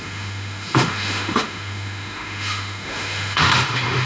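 Aluminium lid lifted off a large aluminium stockpot: a couple of faint knocks, then a sharp clank about three and a half seconds in, over a low steady hum.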